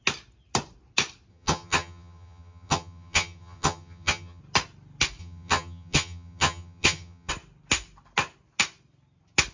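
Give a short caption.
Hammers striking a red-hot steel bar on a small steel anvil, blacksmith forging by hand.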